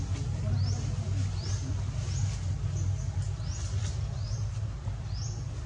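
A high, short chirp, each one rising in pitch, repeated about once every half to one second, over a steady low hum.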